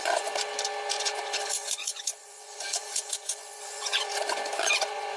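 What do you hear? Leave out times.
Cordless nail gun shooting nails into wood crown molding: a string of sharp clicks at irregular intervals, some in quick clusters, over a faint steady hum.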